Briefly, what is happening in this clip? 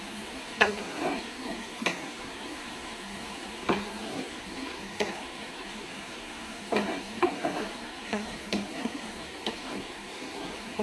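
Sliced onions frying in hot oil in a metal kadai: a steady sizzle, with a wooden spatula stirring and scraping against the pan in scattered clicks. The onions are being fried to a light golden brown.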